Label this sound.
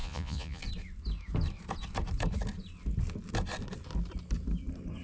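chopping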